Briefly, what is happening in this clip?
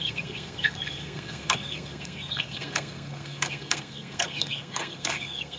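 A flock of young chicks, about four to six weeks old, peeping continuously.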